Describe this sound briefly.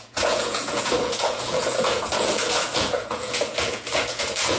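Hard plastic ball-track puzzle toy clacking and rattling on a wooden floor as an Australian shepherd puppy paws at it: an irregular run of sharp knocks and scrapes.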